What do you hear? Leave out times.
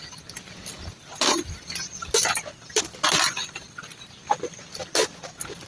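Sukuma wiki (collard green) leaves being snapped off their stalks by hand: scattered short snaps and rustles at irregular intervals.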